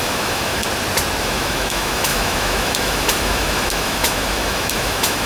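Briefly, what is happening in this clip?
Sperm whale echolocation clicks recorded underwater by a hydrophone during a deep foraging dive.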